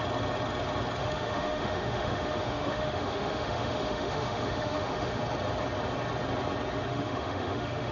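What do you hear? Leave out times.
Bridgeport manual vertical milling machine running with a steady hum and whine.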